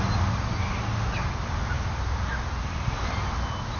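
Wind buffeting the camera's microphone: a steady low rumble, with a few faint short high chirps over it.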